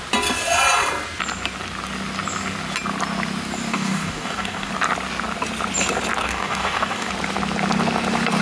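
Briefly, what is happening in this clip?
Steel ladle clinking against a stainless steel pot and scraping through chunks of elephant yam as they are stirred in simmering liquid.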